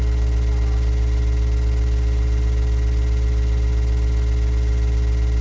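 Steady electrical mains hum with a stack of even overtones, loud and unchanging throughout.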